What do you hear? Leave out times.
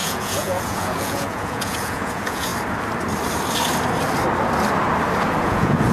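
Steel hand trowel scraping and rubbing over soft, freshly placed concrete on a vertical wall in repeated short strokes, as rock joints and texture are carved into it.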